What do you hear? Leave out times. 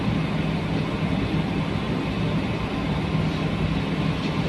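Steady low hum of a car idling, heard from inside the cabin.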